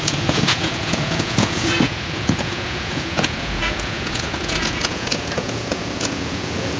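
Light clicks and taps of a slotted metal mounting bracket, bolt and washer being handled against a plastic concealed-cistern frame. The clicks are thick in the first couple of seconds, then come only now and then.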